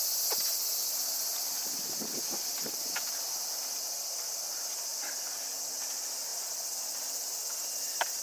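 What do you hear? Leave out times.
A steady, high-pitched chorus of trilling insects fills the air, with occasional footsteps and scuffs on pavement as someone walks.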